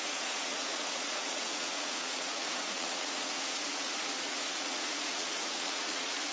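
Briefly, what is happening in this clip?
PET bottle recycling line machinery running.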